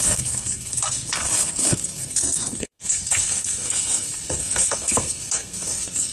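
Rustling of leaves and soft irregular taps as leaf-wrapped sticky-rice dumplings are picked out of a metal tray and laid on a perforated steamer rack.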